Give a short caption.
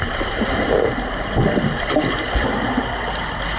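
Busy underwater noise during an underwater rugby game: a steady churn of bubbles and water stirred by finning players, with many short knocks and clicks scattered through it.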